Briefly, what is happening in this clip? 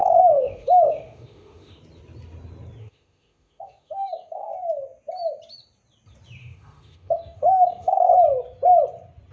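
Spotted dove cooing.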